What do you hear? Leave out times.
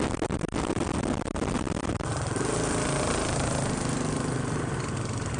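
Royal Enfield Continental GT's single-cylinder engine running while riding, with wind rush over it.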